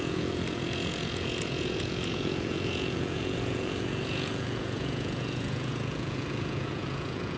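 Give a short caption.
An engine running steadily.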